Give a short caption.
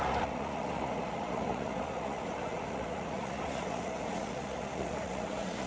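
Cabin noise of a Karlsruhe Stadtbahn tram-train running on mainline track: a steady rolling rumble with a low, even hum.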